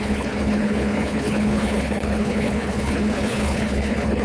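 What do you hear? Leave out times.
A low, steady electrical hum under a faint hiss, made of a few steady low tones.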